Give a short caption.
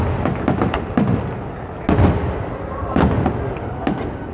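Fireworks display.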